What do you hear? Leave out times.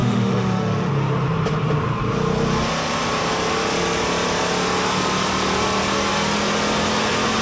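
Street stock race car engine heard from inside the cockpit at racing speed. The revs climb steadily.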